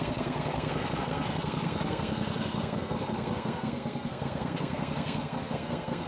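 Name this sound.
engine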